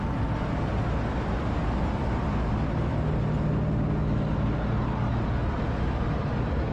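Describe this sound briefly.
Heavy diesel farm machine engine running steadily.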